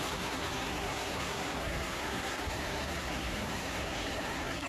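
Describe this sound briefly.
River water rushing over rock rapids built where a dam was removed, a steady rush of whitewater below a bridge.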